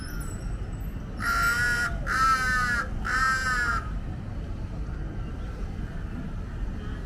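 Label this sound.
crow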